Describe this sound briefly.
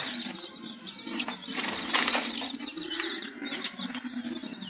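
Domestic chicks peeping continuously as a brood forages with the hen, with a few short, sharp rustling noises breaking in.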